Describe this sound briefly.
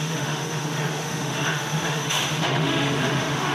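200-ton mechanical power press running, its flywheel drive giving a steady low hum.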